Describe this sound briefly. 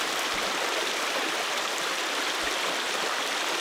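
Running water.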